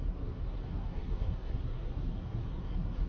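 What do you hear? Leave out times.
Steady low rumble of a vehicle on the move through city streets: engine, tyre and road noise with some wind on the microphone.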